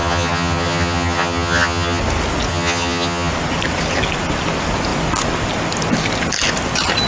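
Shiba Inu biting and chewing green leaves, a scatter of short soft crunches and clicks with the loudest near the end.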